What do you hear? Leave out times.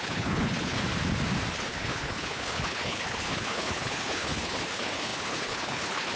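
A steady outdoor rush of noise.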